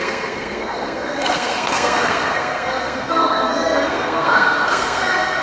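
Badminton rally in a large hall: sharp racket strikes on the shuttlecock, the loudest about one and a half seconds in, with sneakers squeaking on the court floor in the second half.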